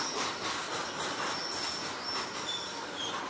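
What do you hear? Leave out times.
KiwiRail freight train wagons rolling past, their wheels clacking over the rail joints.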